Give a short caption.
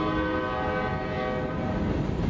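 CSX freight train rolling past, its cars giving a steady rumble and wheel clatter, while the locomotive's air horn sounds a series of blasts, mostly long with a couple of short ones, for grade crossings ahead.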